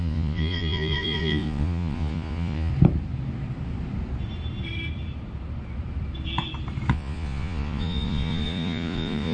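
Road traffic rumbling with several short vehicle horn toots. Two sharp knocks, about three and seven seconds in, come from the ceiling fan's metal stator housing being handled on a steel pipe stand on the workbench.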